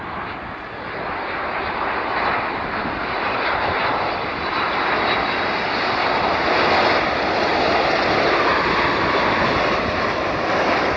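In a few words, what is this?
jet airliner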